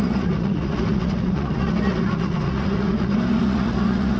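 Renault Clio III RS rally car's 2.0-litre four-cylinder engine held at high revs, heard from inside the cabin, over a steady rush of tyre and gravel noise on a dirt road. The engine note sags slightly after a second or so, then climbs again toward the end.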